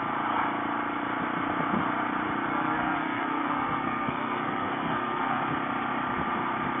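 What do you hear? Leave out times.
Motorcycle engine running steadily at cruising speed, with wind and road noise picked up by a camera mounted on the bike.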